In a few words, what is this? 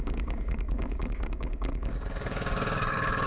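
boat engine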